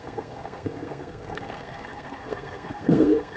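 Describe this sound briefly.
Underwater ambience picked up by a camera held below the surface.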